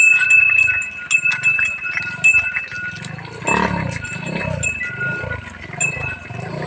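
Bells hanging from the necks of Thari (Tharparkar) cattle ringing unevenly as the herd walks, with a deep lowing call from one of the cattle about three and a half seconds in.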